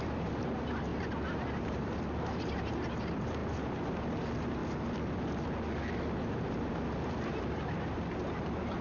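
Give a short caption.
Loud, unbroken din of a crowd with indistinct voices, heavily distorted.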